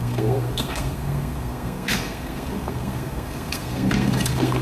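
Latches and hinged metal access panel on a jet's nose being worked open by hand: a few sharp clicks and knocks, the loudest near the end as the panel comes free. A steady low hum sits underneath.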